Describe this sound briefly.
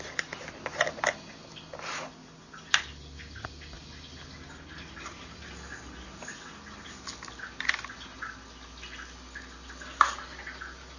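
Plastic fish-food tub being opened and small betta pellets shaken out into its cap, a scatter of light clicks and rattles. A low steady hum runs underneath.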